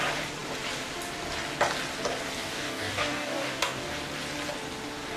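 Fettuccine and shrimp sizzling in a hot frying pan as they are stirred and tossed with a utensil, with a couple of sharp knocks of the utensil against the pan. The sizzling cuts off suddenly shortly before the end.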